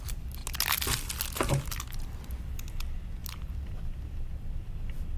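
Candy wrapper crinkling and tearing as a Reese's Big Cup with Reese's Pieces is unwrapped, busiest about half a second in, then sparse soft clicks of handling and chewing.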